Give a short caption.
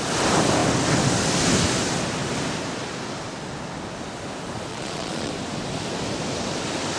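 Ocean surf breaking, a steady rush of noise that swells and recedes with the waves.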